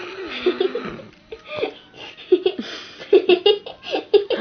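People laughing and giggling, with some unclear talk mixed in. In the second half the laughter comes as a run of short laughs.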